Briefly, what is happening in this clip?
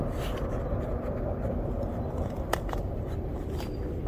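Freight train rumbling low and steady, slowly fading as it recedes, with a few faint clicks and ticks.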